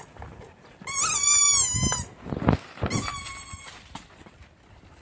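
Dog whining: a long, high, quavering whine about a second in, then a second, steadier whine about three seconds in, with a low knock between them.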